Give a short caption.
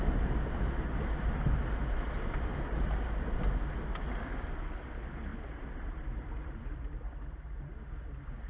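Jeep Wrangler crawling slowly along a wet, rocky dirt trail, heard from inside the cab.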